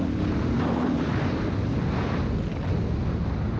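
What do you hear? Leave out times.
Dirt bike engine running hard on a motocross track, its revs climbing and dropping again and again as the rider works the throttle and shifts.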